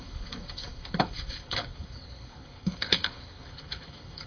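Light, scattered clicks and clinks of hand tools, the removed bolt and the plastic cold air intake being handled on a car engine: one about a second in, another shortly after, and a quick cluster around three seconds.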